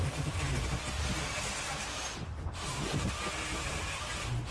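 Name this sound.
hiss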